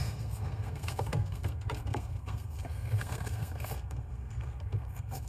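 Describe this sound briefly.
An electrical wire connector and wiring harness being worked loose by a gloved hand behind a truck dashboard.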